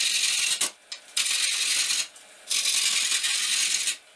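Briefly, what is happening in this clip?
A turning chisel cutting a spinning oak blank on a wood lathe while it is roughed down to a cylinder.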